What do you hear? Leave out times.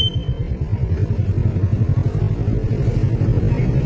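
Motorcycle engine running at low speed with road and wind rumble as the bike rides along.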